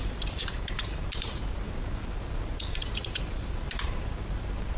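Computer keyboard keystrokes: two short bursts of quick key clicks, the second starting about three seconds in.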